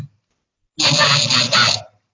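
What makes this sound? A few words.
voice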